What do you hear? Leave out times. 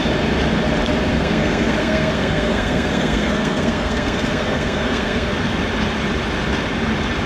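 Train of passenger coaches rolling away over station switches, the steady rumble of the wheels slowly fading.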